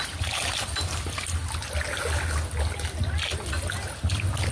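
Water dripping and splashing back into the river as a large square lift net is hauled up out of floodwater, with a few sharper splashes about half a second in and again after three seconds, over a steady low rumble.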